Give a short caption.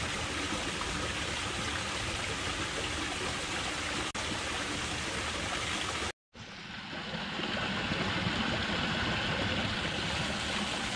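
Waterfall splashing and rushing steadily.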